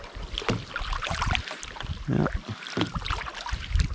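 Kayak paddle dipping and splashing in lake water in irregular strokes, with drips and low rumble.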